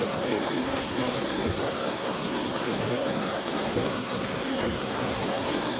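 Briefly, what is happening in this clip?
Steady rain falling, a continuous recorded rain ambience with an even hiss and no pauses.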